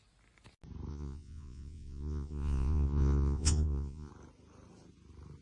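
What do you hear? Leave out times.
Domestic cat purring loudly, right against the microphone.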